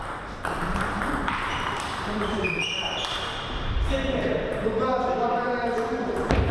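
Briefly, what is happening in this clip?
Table tennis ball clicking off paddles and the table in rallies, many sharp ticks in quick succession, with people talking in the background.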